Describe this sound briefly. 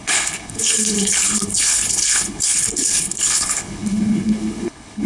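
A metal spoon stirring and mashing a wet ground-meat mixture in an enamelled baking pan: repeated squelching strokes.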